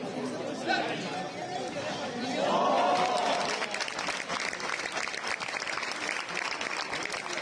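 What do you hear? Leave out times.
Crowd of spectators talking and calling out.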